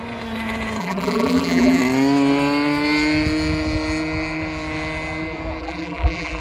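A radio-controlled model plane's 30cc Moki petrol engine and propeller running in flight. The engine note climbs in pitch over about a second, then holds steady and louder.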